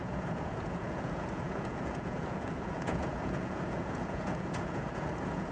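Steady rumble of a motor vehicle mixed with the hiss of rain, with a few faint ticks.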